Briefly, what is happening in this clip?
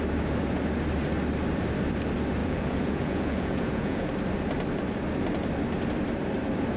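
Highway traffic passing a roadside spot: a steady rush of vehicle noise.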